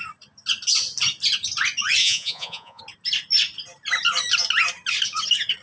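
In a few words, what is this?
birds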